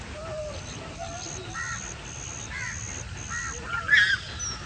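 Dholes feeding at a kill, giving short squeaky yelps and chattering calls, with one louder wavering squeal about three and a half seconds in.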